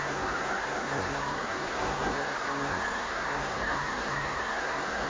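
Steady rush of a small rocky stream running through a riffle, a dull, even noise without much hiss.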